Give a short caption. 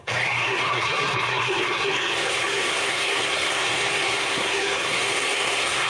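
Stand mixer with its wire whisk attachment whipping buttercream in a metal bowl.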